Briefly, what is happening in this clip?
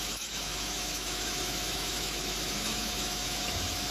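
CNC steel strip hole-drilling and bending machine running: a steady whirring hiss with a steady hum and a few light clicks and knocks.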